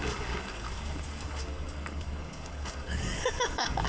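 BMW M4's twin-turbo straight-six running at low revs some way off, a steady low rumble as the car rolls slowly. Brief laughter near the end.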